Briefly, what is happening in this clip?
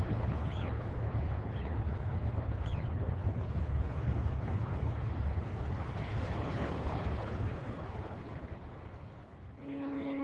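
Waves and surf washing on a shore, a steady rushing noise that swells and eases, with a few faint, short, high bird calls here and there.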